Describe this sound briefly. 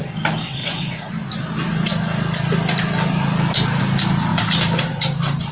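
Close-up eating sounds of kimchi ramen.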